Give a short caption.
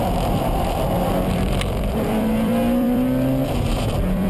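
Mazda RX-7 FD's engine heard from inside the cabin during a hard track lap. Its pitch climbs through the gears and drops back at each upshift.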